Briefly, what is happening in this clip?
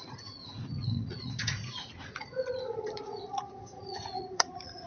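Dogs whining and howling in long cries that slide up and down in pitch.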